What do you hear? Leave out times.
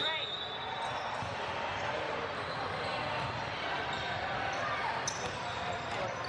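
Basketball being dribbled and bouncing on a hardwood court, with sneakers squeaking on the floor and indistinct voices of players and onlookers, all echoing in a large gym.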